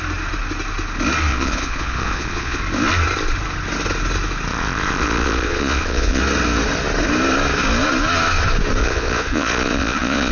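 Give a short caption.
Dirt bike engine running on a rough trail, its pitch rising and falling with the throttle, over a constant low rumble. Scattered rattles and knocks come from the bike jolting over the ground.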